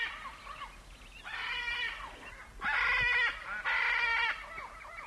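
Parrot calling: four loud, drawn-out squawks of under a second each, then softer short chirps.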